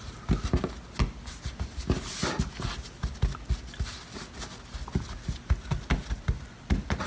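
Hands patting and pressing a small lump of biscuit dough flat on a floured countertop: soft, irregular pats and light thumps.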